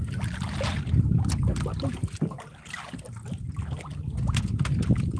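Wind buffeting the microphone and water lapping against the side of a small outrigger boat, a steady low rumble with scattered faint knocks.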